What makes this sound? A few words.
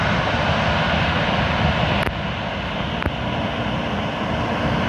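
jet airliner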